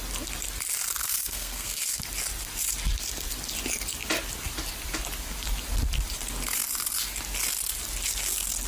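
A cat chewing on a dried fish held in its paws: irregular crisp crunches as it bites into it.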